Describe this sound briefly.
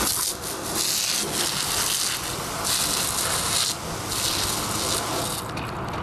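Garden hose water spray hissing.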